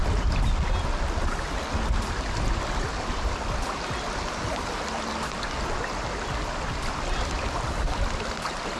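A fast-flowing river: a steady rush of moving water, with low rumbling buffets that are louder in the first few seconds.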